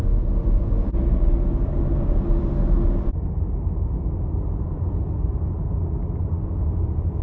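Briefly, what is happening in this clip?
Road and engine noise of a car driving at highway speed, heard inside the cabin: a steady low rumble.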